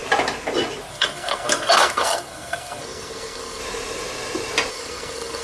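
Steel ladle scraping and clinking against the metal pressure cooker as mutton in tomato and spice masala is stirred while it fries (bhuna), with several knocks in the first two and a half seconds, the loudest about two seconds in. After that only a faint steady sizzle of the masala frying.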